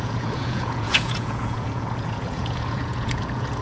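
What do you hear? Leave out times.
Steady low hum of a motor aboard a small fishing boat.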